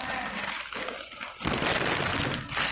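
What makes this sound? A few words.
plastic packaging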